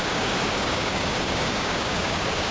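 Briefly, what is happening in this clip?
Water from a dam's ski-jump spillway jetting out in huge plumes.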